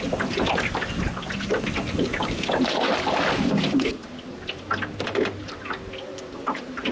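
Water splashing and sloshing as a saratoga is let go over the side of an aluminium boat, mixed with handling knocks and clicks. The splashing is densest up to about four seconds in, after which only scattered clicks remain.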